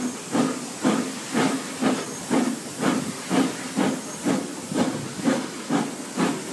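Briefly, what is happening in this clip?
Steam locomotive No. 85 Merlin, a GNR(I) three-cylinder compound 4-4-0, working along the line with a steady, rhythmic chuffing exhaust beat, heard from just behind the engine.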